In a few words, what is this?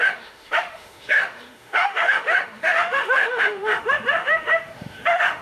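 dog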